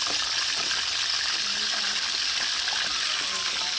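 Catfish steaks frying in hot oil in a steel wok: a steady sizzle.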